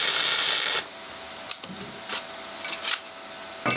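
Stick-welding arc crackling on steel plate, cutting off abruptly about a second in. A few light clicks follow, with a short louder knock near the end.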